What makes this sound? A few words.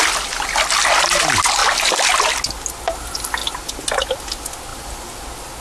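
stream water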